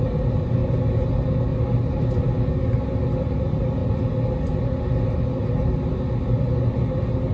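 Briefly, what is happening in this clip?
Hunter baseball-themed ceiling fan running steadily: a low, even hum with the rush of air from its blades.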